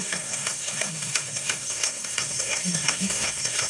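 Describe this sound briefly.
Twin-cylinder model vacuum engine, driven by a vacuum cleaner's suction through a hose, running at speed with a rapid, even clatter of its pistons and valves over a steady hiss of drawn air.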